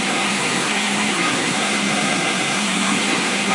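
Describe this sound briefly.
Steady whirring machine noise with a constant low hum and a faint high whine.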